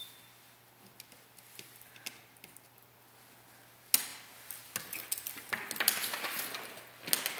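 Footsteps on a hardwood floor, starting about four and a half seconds in, after a single sharp click; before that only a faint steady hum.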